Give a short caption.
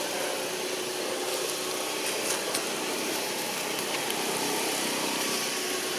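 Steady outdoor background noise with a faint, even motor hum, such as distant traffic.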